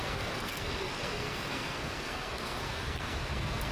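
Steady low rumble and hiss of background noise, with no clear crunching standing out.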